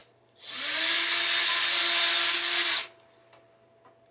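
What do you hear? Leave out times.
Cordless drill boring holes in a lawn mower's engine cover.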